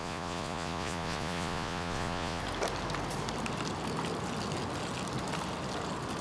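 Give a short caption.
Baby stroller rolling along pavement.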